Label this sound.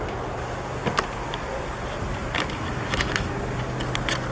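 ambient noise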